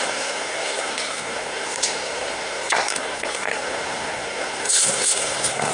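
Cobblestones knocking and clacking against each other as they are handled around a campfire: a few sharp knocks in the middle and a short scraping rustle near the end, over a steady background hiss.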